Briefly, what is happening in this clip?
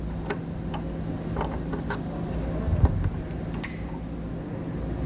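Irregular plastic clicks and knocks as a car taillight's wiring connectors are plugged back in and the plastic light housing is handled, over a steady low hum.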